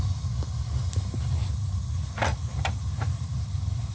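A gas-fired steam boiler's burner running with a steady low rumble. Its Honeywell VR8000-series gas valve is set to an outlet pressure of almost four, which is too high, so the burner is overfiring. A few short clicks sound in the middle, the clearest about two and a half seconds in.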